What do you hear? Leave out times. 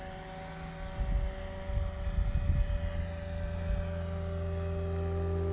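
XL Power XL550 electric RC helicopter's rotor and motor whirring steadily in flight, the pitch wavering slightly as it manoeuvres.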